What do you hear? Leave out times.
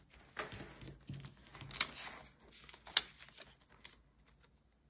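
Light rustling and crinkling of clear plastic cash envelopes and polymer banknotes being handled in a budget binder, with scattered soft clicks and taps.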